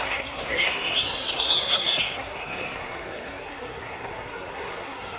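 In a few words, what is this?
bird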